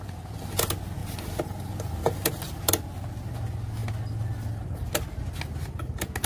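Steady low hum, a little stronger around the middle, with scattered light clicks and taps, several close together near the end.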